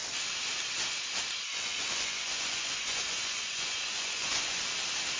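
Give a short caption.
Chicken thighs sizzling in ghee in a cast iron skillet, with clicks of metal tongs turning the pieces.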